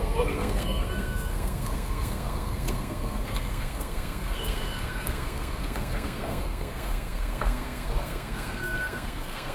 Xinzhuang Station, New Taipei City - In the subway station
Xinzhuang District, New Taipei City, Taiwan, 1 November, 20:24